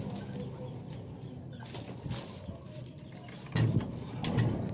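Wooden boards of a slatted goat pen knocking and clattering as they are handled to free a trapped goat. There are a few sharp knocks about two seconds in and a heavier thump with more knocks a little before four seconds.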